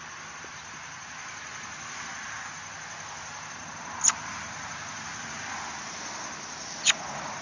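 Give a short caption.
Steady high-pitched insect chirring in an open field.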